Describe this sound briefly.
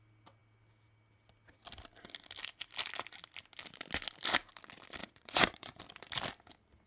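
A pack wrapper of Topps Finest baseball cards being torn open and crinkled.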